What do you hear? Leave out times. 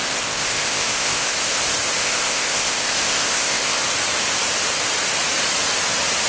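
Waterfall and whitewater mountain torrent rushing, a loud, even wash of water noise.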